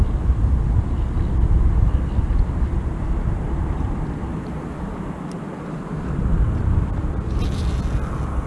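Wind buffeting the microphone of a camera on an open kayak: a loud, uneven low rumble that eases off toward the end, with a short scrape about seven and a half seconds in and a faint click or two.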